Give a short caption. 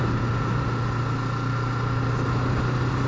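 Yamaha MT-25's 249 cc parallel-twin engine and exhaust, heard from the rider's seat.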